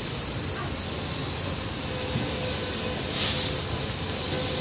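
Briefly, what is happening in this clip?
Steel wheels of an Indian Railways passenger train squealing against the rails in a steady, high, slightly wavering tone over the rumble of the coach, as the train descends the steep ghat line.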